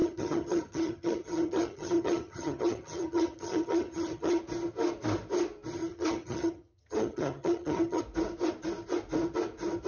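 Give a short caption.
Hand saw cutting into the top end of a wooden axe handle in quick, even back-and-forth strokes.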